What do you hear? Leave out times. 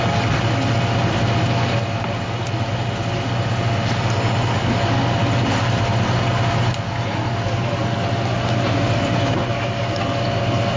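Steady low mechanical hum with a thin steady whine above it, and a few faint taps of a knife on a plastic cutting board as raw conch meat is sliced.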